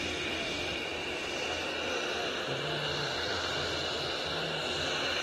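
Steady rushing hiss of wind on the microphone of a skier's camera, with skis sliding over packed snow.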